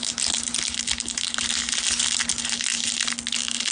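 Plastic cello-pack wrapper of a 1992 Topps baseball card pack crinkling and crackling as it is wrenched open and the stuck stack of cards is worked out of it. A dense run of small crackles that stops suddenly at the end.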